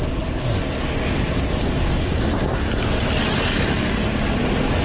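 Steady wind rush on the microphone of a bicycle-mounted camera as the bike coasts downhill, picking up speed.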